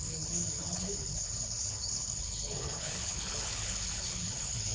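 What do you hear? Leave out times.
Steady high-pitched drone of insects such as crickets or cicadas in forest, with faint voices in the background.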